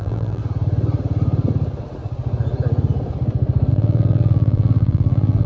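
Motorcycle engine running while the bike rides along, with a fast, even exhaust pulse. It gets louder in the second half and cuts off suddenly at the end.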